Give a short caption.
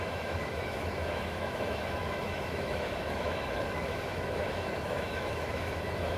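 Freight train's loaded flatcars rolling past steadily on a curve: a continuous rumble of wheels on rail, with a steady ringing tone from the wheels and rails running over it.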